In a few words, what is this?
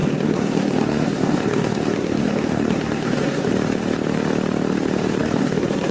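radial engine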